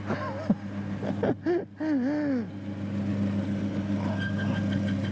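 Bench-top bearing oil test machine running with a steady electric-motor hum while its test bearing is loaded by hand through the lever arm. A higher whine from the machine fades out and returns near the end, and a few brief wavering tones sound about a half to two and a half seconds in.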